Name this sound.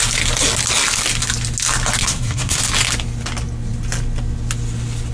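foil wrapper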